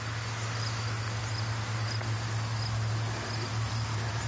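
A cricket chirping steadily, about two short high chirps a second, over a steady low hum.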